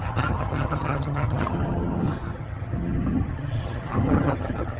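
Alaskan malamute vocalising in three short, low whines about two, three and four seconds in, over a steady low rumble.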